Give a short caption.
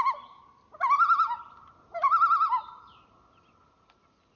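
Common loon calling across the pond: three loud, ringing phrases.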